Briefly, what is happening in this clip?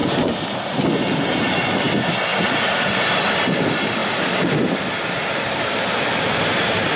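A long heavy freight train passing.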